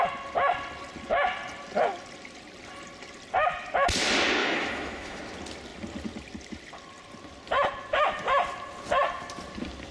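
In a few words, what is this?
dog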